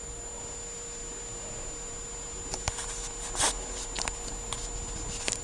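Scattered sharp taps and clicks, a handful of them from about halfway through, the loudest a short knock just before the two-thirds mark, over a steady high whine and hum with hiss.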